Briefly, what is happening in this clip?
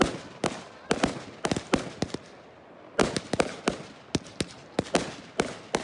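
Fireworks display.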